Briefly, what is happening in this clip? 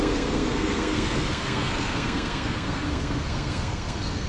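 City street traffic.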